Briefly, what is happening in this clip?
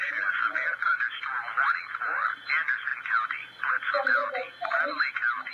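Emergency Alert System broadcast voice reading a severe thunderstorm warning, heard through a small speaker with a thin, narrow sound over a steady low hum.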